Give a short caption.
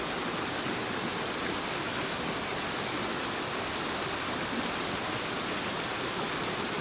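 Light rain pattering.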